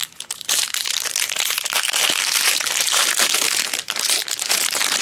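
Foil wrapper of a Panini Triple Play baseball card pack crinkling and crackling in the hands as it is handled and torn open.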